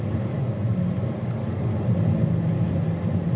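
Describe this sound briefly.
Car driving, heard from inside the cabin: a steady drone of engine and tyre noise.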